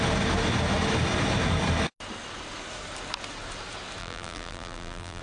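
Loud low rumble and wind noise on a car ferry's open deck. After an abrupt cut comes a quieter steady vehicle hum with one sharp click about three and a half seconds in.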